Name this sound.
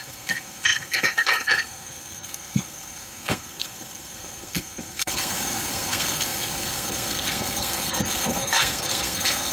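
handling noise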